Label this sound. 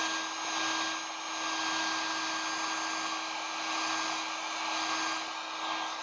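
hair dryer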